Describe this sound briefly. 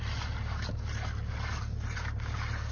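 Irregular scraping strokes, like a tool dragged over a rough surface such as concrete or gravel, over a steady low engine hum.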